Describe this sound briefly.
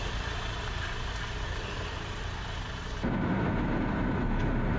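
Mercedes-Benz test truck running at low speed on a test track, with a low steady engine hum. The sound changes abruptly several times as different shots are cut together, and a high hiss comes and goes between shots.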